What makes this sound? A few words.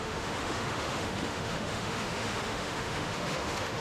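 river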